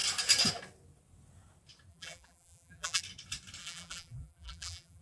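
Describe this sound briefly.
Curtain being hung on a ceiling track: hooks and runners scraping and clicking into the track with the cloth rustling.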